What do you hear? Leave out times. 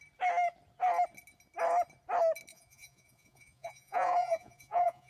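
Beagles baying as they work a scent: a run of short repeated barks.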